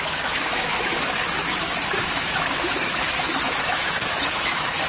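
Steady rushing of a small forest stream.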